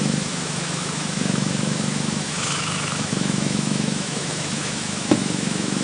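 Domestic cat purring close up: a faint, low rumble that swells and eases in waves a second or two long with each breath. One short click is heard late on.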